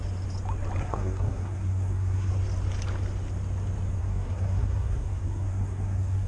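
Steady outdoor ambience on an action camera's microphone by a river: a constant low rumble with an even hiss of wind and moving water. A few faint short sounds come about half a second in and again about two and a half seconds in.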